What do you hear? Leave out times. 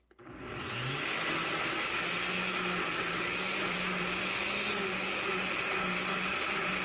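NutriBullet blender blending a marinade: a few short pulses.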